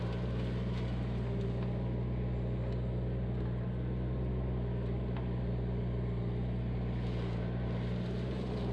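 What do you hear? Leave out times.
Bobcat E20 mini excavator's diesel engine running steadily as the bucket works through brush, with scattered cracking and snapping of branches.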